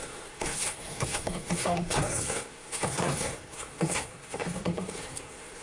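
Wooden spoon stirring and scraping dry roasting semolina around a frying pan: a string of irregular short scrapes, the loudest about three seconds in.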